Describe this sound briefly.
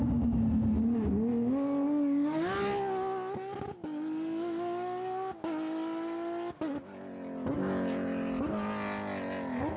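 Porsche 997 GT3 rally car's 3.6-litre flat-six engine at full throttle, its revs climbing steeply through the gears and breaking off sharply at each upshift. The sound comes in several separate passes.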